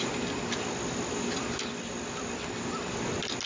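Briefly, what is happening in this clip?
Light, sharp clicks from fingers working on a small elastic-launched model glider as its canard is bent to add camber: a few single clicks.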